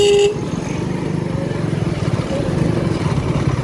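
Motorcycle engine running steadily while riding through traffic, with a vehicle horn honking once for about half a second at the start.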